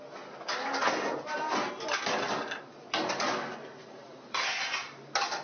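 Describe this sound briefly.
Metal serving spoon scraping and clinking against a wide steel pan and plates as rice pulao is dished out, in quick irregular strikes and scrapes.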